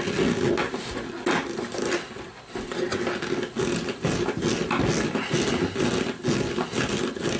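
A Phillips screwdriver turned by hand, driving a light switch's mounting screw into an electrical switch box: faint, irregular scratching of the screw and handling, with one sharp click about a second in.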